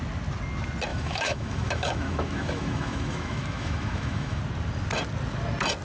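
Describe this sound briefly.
A heavy cleaver chopping through a grilled duck on a wooden chopping board.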